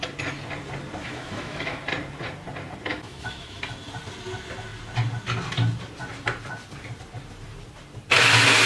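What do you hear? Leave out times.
Scattered clicks and knocks as an electric jigsaw is handled and set onto its metal guide track.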